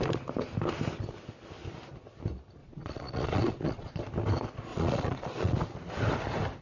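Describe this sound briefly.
Rustling and knocking of a shiny holographic school bag being handled and rummaged through close up.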